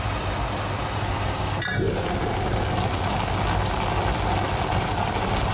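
Noodles with bok choy and sauce simmering in a stainless-steel pot on a gas hob, a steady low hiss. One sharp metallic clink with a short ring about one and a half seconds in is the loudest sound.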